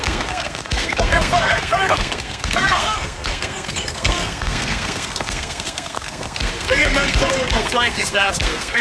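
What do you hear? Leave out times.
Battle gunfire from massed Civil War rifle-muskets.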